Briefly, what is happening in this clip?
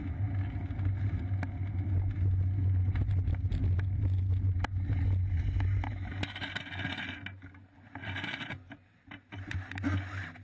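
Wind rumble and tyre noise on a seat-post-mounted GoPro Hero 2 as a bicycle rides a wet street.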